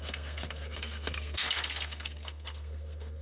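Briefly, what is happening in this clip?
Scattered light knocks and clicks at irregular times, over a low steady hum.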